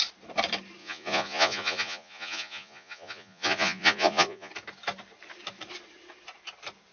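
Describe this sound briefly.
Rapid small metallic clicks, taps and clatters from hand-fitting metal parts back onto a mini lathe's saddle, apron and carriage handwheel.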